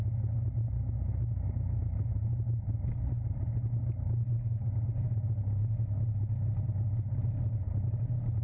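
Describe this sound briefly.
Steady, loud low rumble of a bicycle ride heard through a handlebar-mounted GoPro: tyre and road vibration coming up through the handlebars, mixed with wind on the camera.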